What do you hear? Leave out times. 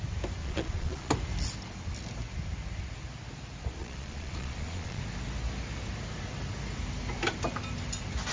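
Socket ratchet clicking as a bolt is backed out.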